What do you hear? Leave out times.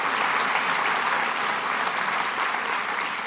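Audience applauding.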